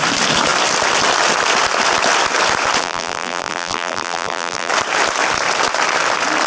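Large audience applauding, many people clapping at once in a dense, even patter.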